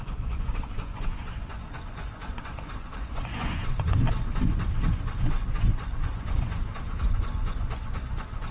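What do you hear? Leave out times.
Boat engine running steadily at slow trolling speed, with water rushing along the hull.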